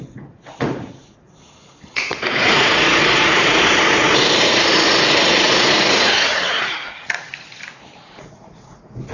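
A FLEX machine polisher with a foam pad switching on with a click about one and a half seconds in and running steadily at low speed for about four and a half seconds, working scratch-removing compound into car paint, then winding down. Faint handling and towel-wiping sounds before and after.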